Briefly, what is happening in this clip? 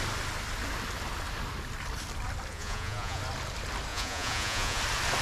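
Wind rumbling on the microphone over the wash of small waves on a beach.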